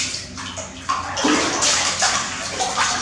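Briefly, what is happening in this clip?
Water splashing and sloshing in a large aluminium basin as a baby monkey thrashes and paddles in it.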